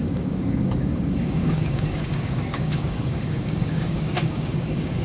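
Steady low hum and rumble inside an airliner cabin at the gate, with a few faint clicks about two and a half and four seconds in.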